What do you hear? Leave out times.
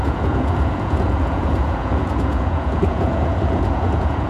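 Electric commuter train running through a tunnel, heard from inside the front car: a steady rumble of wheels on rail, with a faint steady whine above it.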